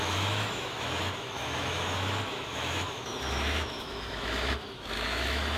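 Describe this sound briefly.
Heavy Tatra 8x8 trial truck's diesel engine labouring under load on a steep climb, its throttle coming and going in uneven surges under a thin high whine.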